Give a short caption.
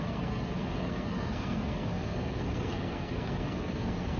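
Steady low rumble of distant engines.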